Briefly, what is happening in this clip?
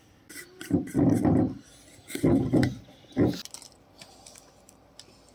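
Kitchen handling sounds: a string of clicks, clinks and knocks of utensils, rustling of a paper bread wrapper, and a knife working through a loaf and over a slice of bread.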